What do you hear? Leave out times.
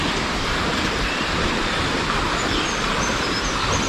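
Steady rush of flowing water, with a few faint bird chirps.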